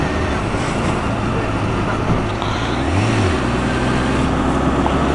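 Honda Fireblade's inline-four engine running steadily on the move, with wind noise on the microphone. The engine note rises and falls once, briefly, about three seconds in.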